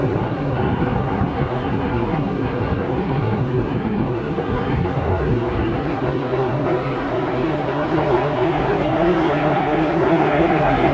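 DB Class 147 electric locomotive hauling an Intercity 2 double-deck train as it approaches slowly: a steady running hum with a few held tones over rail and wheel noise, growing a little louder near the end.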